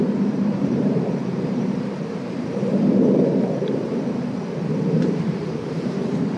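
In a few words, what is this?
background noise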